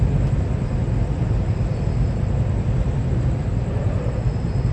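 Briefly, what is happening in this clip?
Steady low rumble of idling motorbike engines and road traffic.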